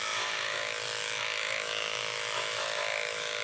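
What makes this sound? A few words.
hair clipper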